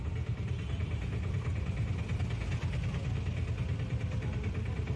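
A vehicle engine running steadily, a low, even drone with no change in speed.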